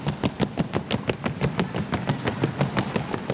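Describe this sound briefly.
Hoofbeats of a Colombian trocha horse working its gait.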